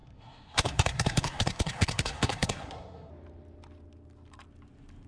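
Black Aces Tactical FD12 semi-automatic 12-gauge bullpup shotgun, suppressed with a SilencerCo Salvo 12, fired as fast as it will cycle: a rapid string of shots over about two seconds, starting about half a second in, until the magazine runs empty. A faint fading ring follows the string.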